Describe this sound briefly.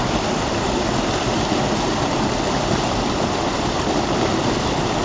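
Steady rush of a fast, high-gradient mountain stream tumbling over boulders.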